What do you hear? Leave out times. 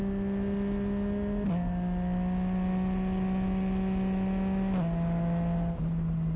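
Yamaha Tracer 900 GT's three-cylinder engine through an Akrapovic titanium full exhaust with the dB killer removed, heard onboard while riding. It holds steady revs.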